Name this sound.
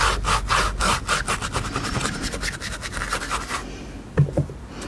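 paper rubbing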